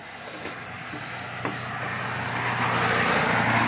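A motor vehicle's noise swells steadily to a peak near the end, like a vehicle driving past, over a steady low engine hum. A single small click about one and a half seconds in.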